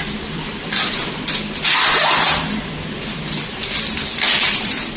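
Husk leaves being torn off an ear of fresh corn by hand: a series of dry, rasping rips, the longest and loudest about one and a half seconds in.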